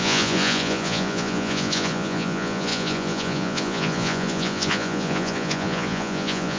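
A baby kinkajou chewing grapes: irregular small clicks and smacks over a steady background hiss.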